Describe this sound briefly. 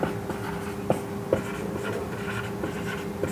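Marker pen writing on a whiteboard: faint scratchy strokes and small taps, over a steady low hum.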